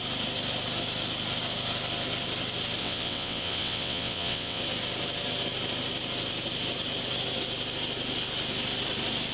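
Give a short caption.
Engine-driven coffee huller running steadily while dry coffee beans are fed through it and hulled, giving a continuous loud mechanical drone with a hissing, rubbing grind of beans in the hulling chamber.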